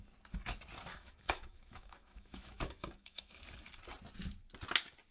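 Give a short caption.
A 2020 Panini Select football hobby box being torn open and its foil card packs crinkling as they are pulled out and handled: an uneven run of sharp crackles and rustles.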